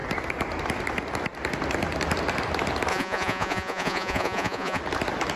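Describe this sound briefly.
Audience applauding after a quiet moment.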